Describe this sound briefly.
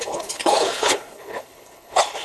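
Screwdriver working screws out of a plastic foot-pedal valve cover.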